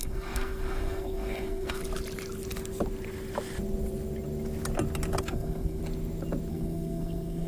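Electric bow-mounted trolling motor humming steadily, its pitch shifting about four seconds in, with a few light clicks from a crappie being handled off the hook.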